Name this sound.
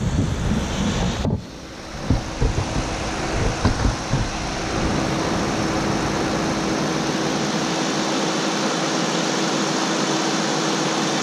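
car engine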